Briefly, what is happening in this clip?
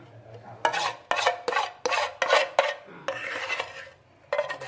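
Wire whisk beating thick banana-and-chocolate brownie batter in a plastic mixing bowl.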